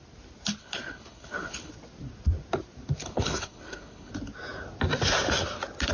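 Plastic mixing stick in a plastic tub of body wash: a few separate clicks and taps at first, then, from about three-quarters of the way in, rapid clattering and scraping against the tub's plastic sides as the thick body wash is stirred.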